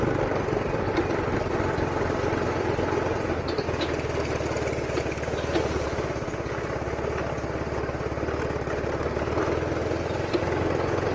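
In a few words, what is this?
vehicle engine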